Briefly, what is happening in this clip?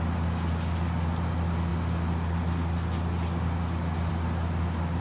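A steady low mechanical hum that does not change, with a few faint clicks over it.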